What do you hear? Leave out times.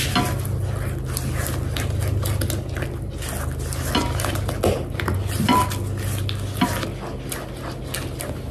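Silicone spatula stirring thick cobbler crust batter in a ceramic mixing bowl, with scattered light knocks and taps of the spatula against the bowl.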